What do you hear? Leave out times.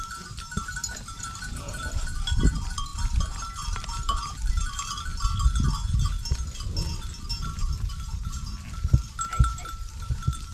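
A flock of sheep and goats grazing, with animal bleats now and then over a faint steady high ringing. Low rumbling gusts of wind on the microphone come and go and are the loudest sound.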